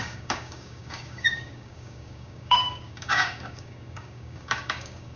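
Scattered small clicks and knocks of plastic and metal parts being handled and fitted into a Terumo TSCD II tube welder's housing, two of them with a short ringing clink, the loudest about two and a half seconds in, over a low steady hum.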